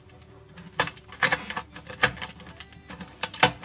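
Snap-off box cutter cutting along the taped edge of a cardboard box: scratching with irregular sharp clicks.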